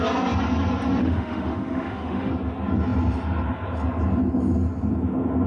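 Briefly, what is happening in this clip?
Harrier jump jet's Rolls-Royce Pegasus turbofan heard in flight overhead.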